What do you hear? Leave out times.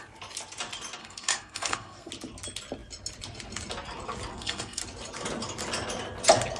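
A budgie cracking seeds from a millet spray with its beak: a run of faint, irregular small clicks.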